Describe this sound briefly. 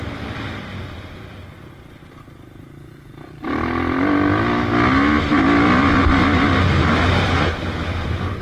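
KTM EXC-F 250 four-stroke single-cylinder dirt bike engine heard from the rider's onboard camera, revving hard through the gears. Its pitch climbs repeatedly under throttle, with short lulls where the rider shuts off.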